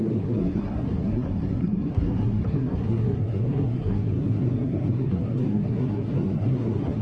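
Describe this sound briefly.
Atterseebahn metre-gauge electric train under way, a loud, steady running noise.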